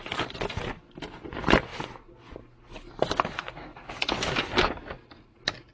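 Paper rustling in irregular strokes as a folded instruction sheet is handled and opened out, the loudest stroke about one and a half seconds in.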